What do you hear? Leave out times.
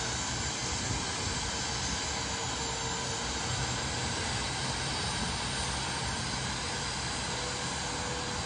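Jet engine of a jet-powered funny car running steadily while the car sits parked.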